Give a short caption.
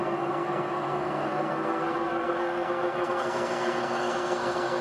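Faceting machine running with its sintered diamond lap spinning fast under a water drip, a steady motor hum.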